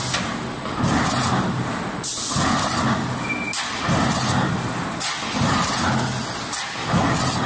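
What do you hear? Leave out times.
Automatic CNC hydraulic guillotine shearing line running.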